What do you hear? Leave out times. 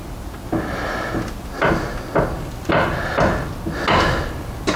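A bus being let down on a jack so its tyre settles onto plywood over foam board.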